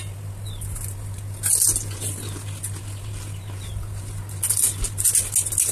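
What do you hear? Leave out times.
Crisp pani puri shells cracking and crunching in quick clusters of sharp crackles as they are broken open and eaten, over a steady low hum.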